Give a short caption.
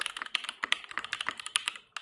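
Fast, continuous typing on an Iron 180 custom mechanical keyboard with lubed switches (UHMWPE stems, Milky Gateron top housings, Tangerine bottom housings), foam-dampened and with lubed screw-in stabilizers.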